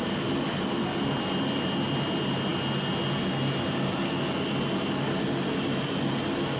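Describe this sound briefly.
Sawdust pellet production line running: the pellet mill and its feed and cyclone machinery make a loud, steady machine drone with a thin, constant high whine.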